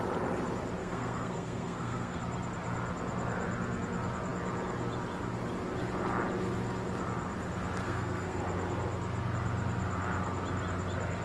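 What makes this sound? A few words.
motorcycle engine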